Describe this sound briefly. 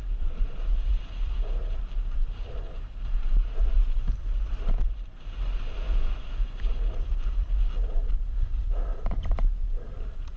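Downhill mountain bike rolling fast down a dirt trail: heavy wind rumble on the microphone, tyre noise and frequent short knocks and rattles of the bike over bumps.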